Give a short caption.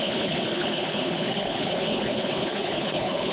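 Philcraft Penny Engine, a miniature toy steam engine, running on steam with a steady hiss and fast, light ticking. The steam is saturated, and the water it carries makes an engine this small run poorly and stall.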